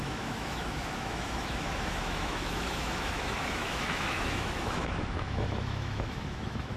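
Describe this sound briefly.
Steady city street traffic noise.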